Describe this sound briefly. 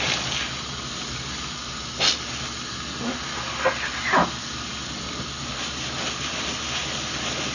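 Faucet running steadily into a sink of soapsuds, with the wet fizz of lather, while a soapy sponge is squeezed and rubbed in wet hands, giving a few short squishes and squelches.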